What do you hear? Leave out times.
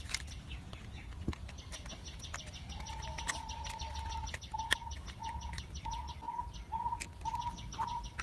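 Small plastic toy parts clicking and snapping as they are fitted together by hand, with a small screwdriver turning screws into the plastic body; a couple of the clicks are sharp and loud.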